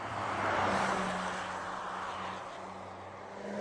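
2018 Audi RS 4 Avant's twin-turbo V6 driving past at a steady engine note, with tyre noise. It swells to its loudest about a second in, then fades as the car moves away.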